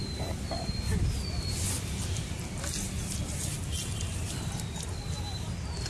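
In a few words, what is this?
bird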